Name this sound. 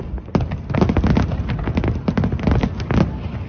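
fireworks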